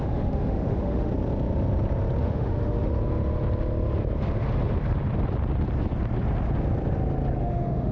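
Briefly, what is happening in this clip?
Go-kart engine running hard on track, heard from the driver's seat. Its pitch climbs and drops again several times as the driver accelerates and lifts off for the corners.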